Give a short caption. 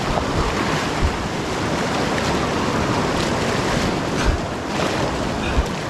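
Breaking surf and white water rushing around a kayak as it rides in through the shore break, with wind buffeting the microphone.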